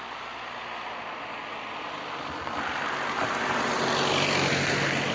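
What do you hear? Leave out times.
An Audi sedan approaches and drives past.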